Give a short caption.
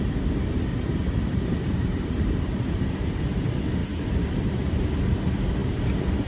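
Automatic car wash gantry's drying blowers running steadily over the car, a loud even rush of air heard through the car body from inside the cabin.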